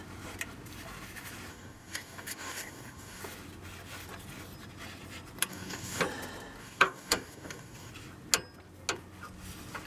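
Hand work on a serpentine belt drive: a ratcheting wrench on the belt tensioner and a new belt rubbed into place over the pulleys, giving scattered metal clicks and knocks over a soft rubbing. The sharpest clicks come in a cluster past the middle.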